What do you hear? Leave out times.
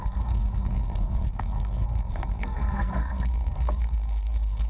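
Steady wind rumble on the microphone of a camera riding along on a road bicycle.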